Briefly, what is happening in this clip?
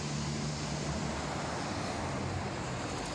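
City street traffic: buses and cars driving past, a low engine drone that rises and falls as vehicles pass.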